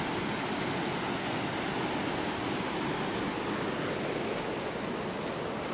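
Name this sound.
river rapids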